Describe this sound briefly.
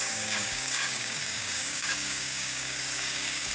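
Spinach sizzling in a hot pan of oil, butter and garlic as it wilts, tossed with metal tongs, with a few faint clicks from the tongs now and then.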